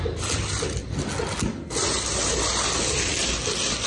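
Thin plastic shopping bags rustling and crinkling as they are handled and rummaged through, louder and denser from about two seconds in.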